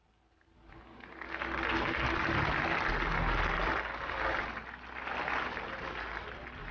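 Audience applauding, rising out of near silence about a second in and swelling and easing off several times.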